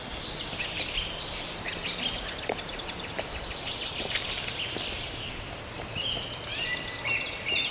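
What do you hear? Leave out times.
Woodland birds chirping and singing in quick, repeated high notes and trills over a steady outdoor background, with footsteps on stone steps.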